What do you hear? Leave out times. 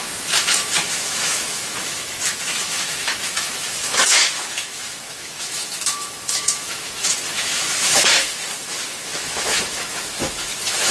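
Hand work at an elevator hoist machine: scattered clicks and rustling.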